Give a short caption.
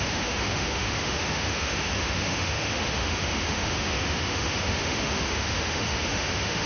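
Waterfall running steadily: an even, unbroken rush of falling water.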